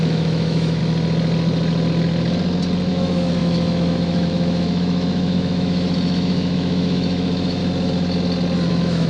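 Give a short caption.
Kioti CK4010 compact tractor's diesel engine running steadily as it drags snow with a rear blade, its pitch shifting slightly a few times.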